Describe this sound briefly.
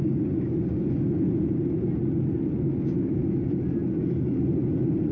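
Steady cabin noise of a Boeing 737 airliner in flight on descent: the engines and rushing air heard from a window seat as a loud, even, low-pitched drone.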